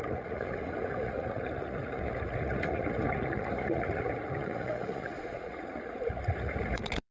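Steady rushing water noise, with a few sharp clicks near the end and a moment where the sound cuts out completely.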